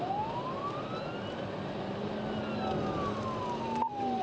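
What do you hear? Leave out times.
Police car siren on a wail.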